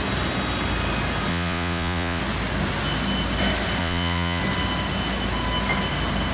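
Forklift running steadily while its hydraulic big bag clamp opens to release a bulk bag and the truck backs away; a steady whine comes in about two and a half seconds in.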